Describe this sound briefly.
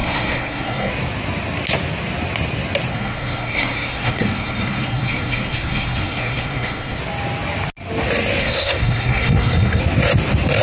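Night insects trilling, high-pitched stretches coming and going over a quiet outdoor background.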